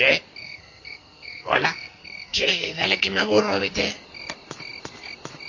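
Crickets chirping in short, evenly repeated high trills. A few drawn-out voice-like sounds cut across them, the longest and loudest about two and a half seconds in. From a little past the middle, a sharp ticking of about three beats a second joins in.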